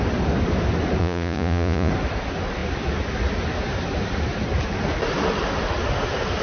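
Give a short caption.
Ocean surf breaking steadily, with wind noise on the microphone.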